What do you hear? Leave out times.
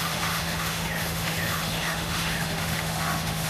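Hoofbeats of an event horse cantering on turf, with a steady low hum underneath.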